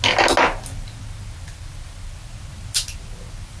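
Short rustle of paper and plastic backing as small foam adhesive dots (dimensionals) are handled and peeled, followed by two sharp clicks near the end.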